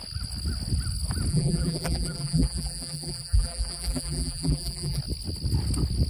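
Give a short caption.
Outdoor ranch ambience: a steady high insect drone.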